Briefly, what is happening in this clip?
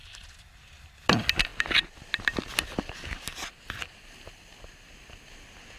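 Snowkite ride across a snowy frozen lake: runners sliding over the snow, with wind on the camera microphone.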